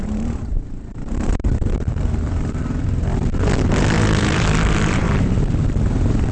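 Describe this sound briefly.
Quad bike (ATV) engine revving up and down under hard acceleration on a dirt track, recorded from the machine itself. It is loud enough to distort, with wind buffeting on the microphone.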